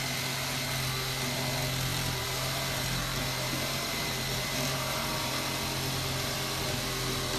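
Corded jigsaw running steadily as it cuts through a sheet of 3/4-inch plywood for the subfloor.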